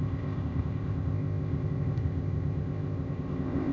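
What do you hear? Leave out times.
Caterpillar 3408 V8 diesel truck engine running steadily, its low engine note holding an almost constant pitch.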